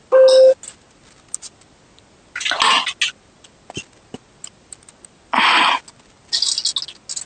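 A few separate clinks and knocks of metal kitchen utensils and containers, with one sharp knock about three seconds in and gaps of silence between.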